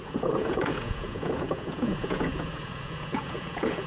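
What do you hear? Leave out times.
Groundbait thrown from a plastic bowl into the reservoir, with scattered light knocks and small splashes.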